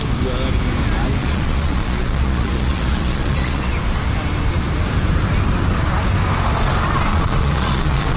varigotti, via aurelia, beach
atmosphere at a private beach in the afternoon, traffic passing by, ball games, the tickling of the sweet water shower, the drift of the sea
soundmap international: social ambiences/ listen to the people in & outdoor topographic field recordings
28 July